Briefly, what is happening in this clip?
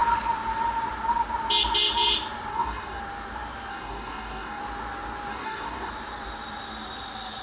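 Motorcycle engine running on the move.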